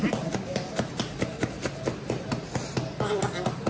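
Rapid, slightly uneven tapping, about three or four sharp clicks a second, with a few brief high-pitched wails from a newborn in between.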